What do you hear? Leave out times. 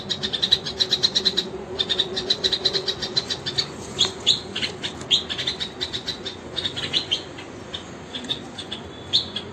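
Birds chirping.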